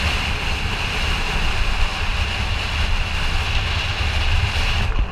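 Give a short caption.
Wind buffeting a helmet-mounted camera's microphone while mountain bike tyres roll fast over a dirt fire road.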